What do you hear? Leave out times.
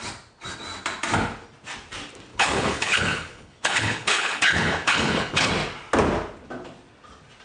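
Cordless drill driving screws into the joint of a 2x4 wooden frame, in several runs of loud, rough noise with sharp knocks between them.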